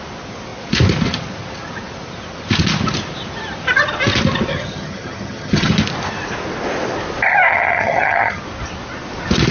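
Gould's wild turkey gobbling, five loud rattling gobbles every second or two. A brief two-part call sounds about seven and a half seconds in.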